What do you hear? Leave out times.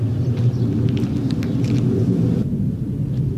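Outdoor background noise: a steady low rumble.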